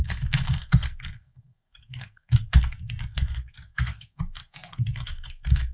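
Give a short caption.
Typing on a computer keyboard.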